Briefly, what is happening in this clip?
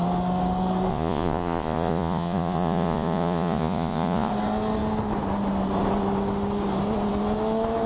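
Sport motorcycle engine heard from on board, pulling at high revs and rising and falling in pitch with the throttle through a series of bends. The pitch drops sharply several times as the rider shuts off or changes gear. A steady rushing noise runs underneath.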